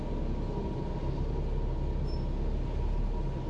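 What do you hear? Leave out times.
Volvo B7 double-decker bus's six-cylinder diesel engine and driveline under way, heard inside on the upper deck: a loud, continuous rumble with whines that rise and fall as it pulls away and changes speed.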